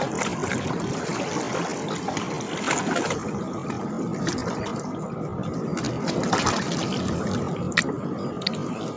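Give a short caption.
Small waves lapping and trickling at the water's edge.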